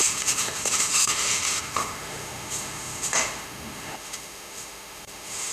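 A run of light taps and clicks from a stiff, resin-coated fiberglass part being handled over foam blocks, with one sharper click about three seconds in as it is set down; quieter after that.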